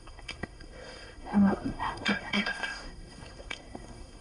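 A small glass bowl set down on a ceramic plate: a few sharp, ringing glass-on-ceramic clinks and knocks about one and a half to three seconds in.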